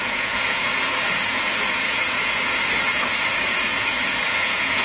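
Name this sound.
background noise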